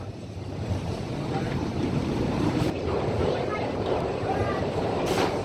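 Invadr wooden roller coaster's train rumbling on its track, growing louder, mixed with the voices of people in the loading station. A brief burst of noise comes about five seconds in.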